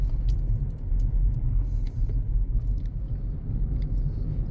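Steady low road and engine rumble inside the cabin of a Mitsubishi car driving on a snow-covered road, with faint scattered ticks.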